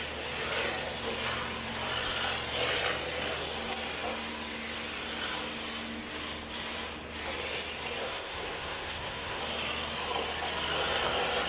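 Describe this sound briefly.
MST rear-wheel-drive RC drift car circling on concrete: a steady scraping rush of its tyres sliding and scrubbing on the floor, with the car's motor running.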